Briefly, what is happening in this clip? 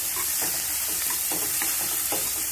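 Sliced onions sizzling in hot oil in a black kadai, stirred with a steel spoon that scrapes and taps against the pan at irregular intervals.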